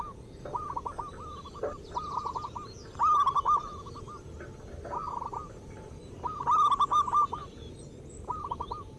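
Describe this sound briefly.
Zebra doves (perkutut) cooing: repeated phrases of rapid staccato coo notes.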